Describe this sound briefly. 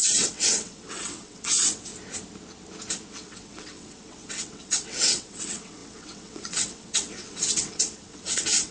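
A person slurping instant ramen noodles off a fork: several short, hissy sucks.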